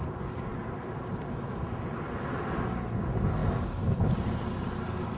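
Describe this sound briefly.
Wind blowing across the camera microphone outdoors, a steady low rumble with a hiss above it.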